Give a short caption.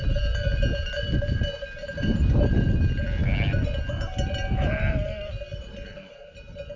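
Livestock bells on a moving flock of sheep and goats ringing continuously.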